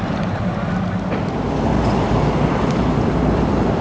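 Outdoor traffic noise: a steady low rumble and hiss that swells slightly after about two seconds, as of a vehicle going by.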